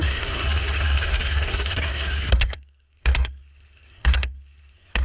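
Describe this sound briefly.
Gunfire from a helicopter hog hunt.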